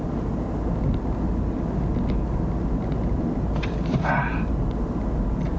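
Steady rumble and road noise of a moving vehicle, with a brief pitched, voice-like sound about four seconds in.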